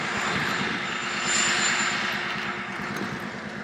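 White Pass & Yukon narrow-gauge diesel locomotive running as it approaches with a passenger train, a steady pulsing engine note under the wheel and rail noise.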